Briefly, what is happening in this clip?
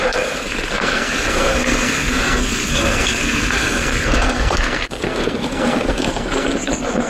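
Mountain bike climbing a dirt singletrack: tyres rolling over the dirt, with scattered knocks and rattles from the bike.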